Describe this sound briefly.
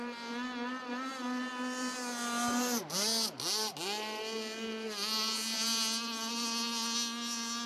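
Radio-controlled F1 racing catamaran model running flat out on the water, its motor giving a steady high-pitched whine.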